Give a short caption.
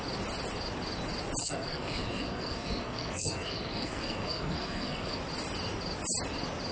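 Insects chirping: a steady, fast high trill runs throughout.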